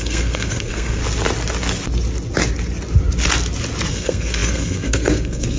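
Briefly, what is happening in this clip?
Blocks of reformed gym chalk crunching and crumbling as hands squeeze and break them apart.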